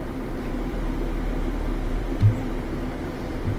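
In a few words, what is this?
computer mouse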